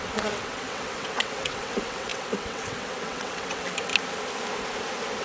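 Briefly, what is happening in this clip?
Steady buzzing drone of a honeybee swarm, thousands of bees in the air and crawling over a hive's top bars.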